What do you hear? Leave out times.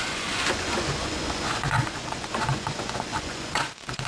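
Thin vacuum-formed plastic sheet of a model building being bent, snapped and worked free along scribed lines: repeated sharp clicks, crackles and scraping strokes that come in bursts.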